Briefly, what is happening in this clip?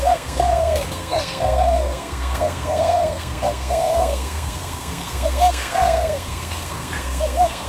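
Spotted dove cooing.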